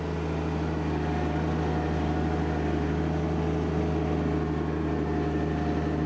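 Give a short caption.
John Deere 2210 compact tractor's three-cylinder diesel running steadily while its front PTO-driven snowblower chews and throws snow, with scattered crunching ticks of snow going through the blower.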